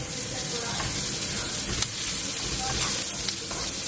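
Sliced onions and curry leaves sizzling steadily in hot oil in a nonstick wok, being stirred.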